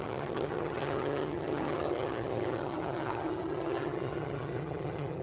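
A steady engine drone with a slowly drifting pitch.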